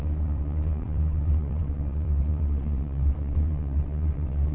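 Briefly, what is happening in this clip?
Road noise of a car driving on a snow-covered highway: a steady low rumble.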